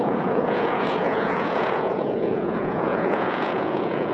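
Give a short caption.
The twin General Electric J85 turbojets of a Cessna A-37B Dragonfly in a loud jet flyby overhead.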